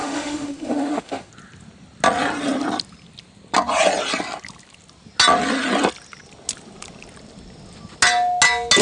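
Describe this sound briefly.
Metal cooking vessels clanking and clinking several times as goatfish are tipped into a large pot of curry.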